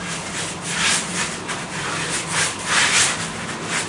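Paintbrush swishing back and forth as varnish is brushed onto bare pine wood, in repeated short strokes about two or three a second.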